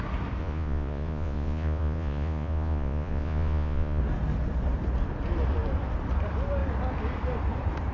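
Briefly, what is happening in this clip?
City street ambience.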